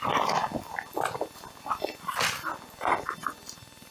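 A soft 0.3 mm TPU hydration bladder being handled: irregular crinkles and clicks from its plastic body and screw cap, with one louder rustle near the middle.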